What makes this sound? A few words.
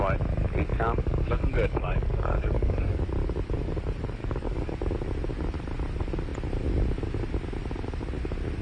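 rocket engine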